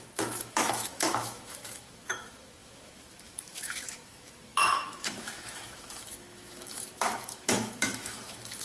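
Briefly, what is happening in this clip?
Spatula mashing and stirring cooked rice in a stainless steel bowl: irregular scrapes and knocks against the bowl, with wet stirring sounds as milk is mixed into the rice.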